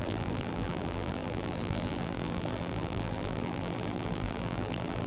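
Steady rushing background noise with a few faint, sharp clicks.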